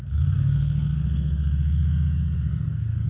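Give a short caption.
Jeep Grand Cherokee's 5.7-litre Hemi V8 revving up and falling back again and again as it spins donuts in snow with traction control off, with a rush of noise at each loudest rev.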